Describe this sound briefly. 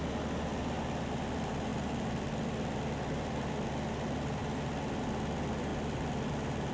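Luscombe light aircraft's piston engine and propeller droning steadily, heard from inside the cabin in cruise, with a rush of airflow over it.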